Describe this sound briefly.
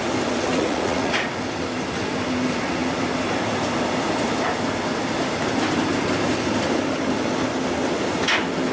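Freight train of container and tank-container wagons rolling past with a steady rumble of wheels on rail. A few short, high wheel squeals are heard.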